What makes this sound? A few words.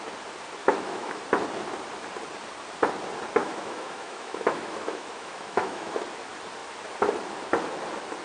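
fireworks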